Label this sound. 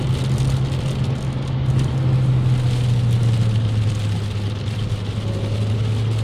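rain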